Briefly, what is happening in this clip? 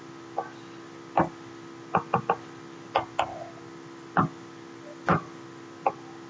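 About a dozen short, sharp taps of a stylus on a tablet screen, irregularly spaced, some in quick runs of two or three, over a faint steady hum.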